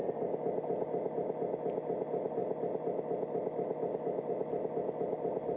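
Radio-controlled Mercedes-Benz dump truck's sound module playing a simulated diesel engine, a steady, rapid, even chugging while the truck crawls along.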